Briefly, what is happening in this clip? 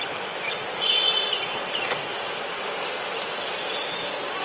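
Steady outdoor background noise at an athletics track.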